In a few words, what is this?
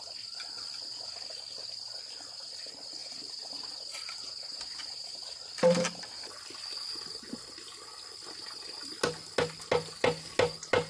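bamboo strikes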